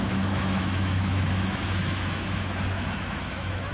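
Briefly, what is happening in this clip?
Class 142 Pacer diesel railcar pulling away, its diesel engine drone steady and low, fading gradually as the train recedes.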